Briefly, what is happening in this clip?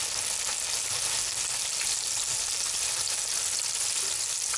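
Flour-dredged pieces of carp sizzling in hot oil in a frying pan, a dense hiss with scattered small crackles that grows steadily louder.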